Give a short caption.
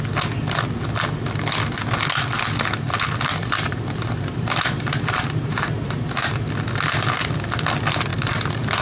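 Plastic clicking and clacking of a 3x3 Rubik's Cube's layers being turned quickly by hand, in irregular flurries of turns with a few brief pauses. A steady low hum runs underneath.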